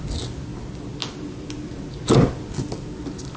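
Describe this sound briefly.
Fingers poking, pressing and stretching a thick, glossy slime.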